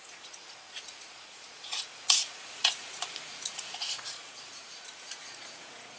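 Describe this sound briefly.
A spoon clinking and scraping against a glass jar and glass dish as chilli pickle is spooned into the jar: irregular sharp clicks, a few much louder than the rest.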